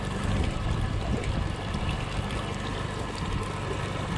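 Boat outboard motor running steadily at low speed, with wind on the microphone and water washing past the hull.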